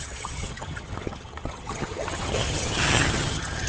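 Light water splashing and trickling at the lake's edge, with a few small clicks.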